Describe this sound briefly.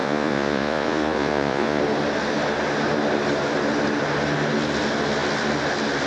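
Airliner engines running steadily at taxi power: a constant rush of noise with several steady humming tones that neither rise nor fall.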